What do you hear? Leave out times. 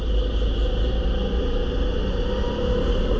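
Go-kart running at speed around an indoor track, heard from a camera mounted on the kart: a steady, loud running noise with heavy low rumble and a constant high whine, broken by occasional sharp clicks and knocks.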